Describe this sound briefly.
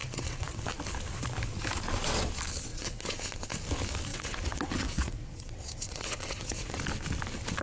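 Gym chalk chunks and powder crushed and rubbed between bare fingers: dry, gritty crunching and crackling with sharp little snaps as pieces break.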